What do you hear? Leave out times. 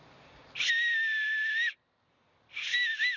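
Acorn-cap whistle: air blown across acorn caps held between the thumbs gives three high-pitched whistles.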